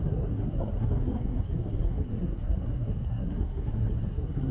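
Interior sound of a KiHa 110 series diesel railcar under way: a steady low rumble of the diesel engine and the wheels running on the track.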